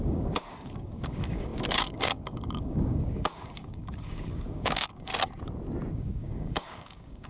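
Three shots from an Adler A110 lever-action 12-gauge shotgun, about three seconds apart. Between shots, two clacks of the lever being worked to chamber the next shell. The dirt bike's engine runs low underneath.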